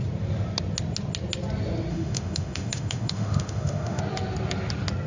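Crinkling plastic wrapper of a stick lollipop being handled: two quick runs of sharp crackles, about five in under a second, then about six more a second later, with a few fainter ones after.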